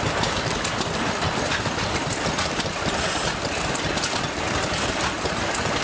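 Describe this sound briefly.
Vintage stationary engines running together, a loud, steady, dense mechanical clatter of rapid firing and knocking with no break.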